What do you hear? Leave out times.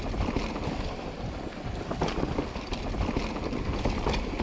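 Mountain bike descending a rough trail: tyres running over dirt and stones, with the bike rattling and many small knocks. Wind buffets the microphone throughout.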